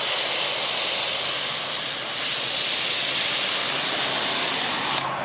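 IK Foam Pro 2+ pressurised hand-pump sprayer spraying foam from its nozzle with the wet pickup tip fitted, a loud steady hiss. The spray cuts off sharply about five seconds in as the trigger is released.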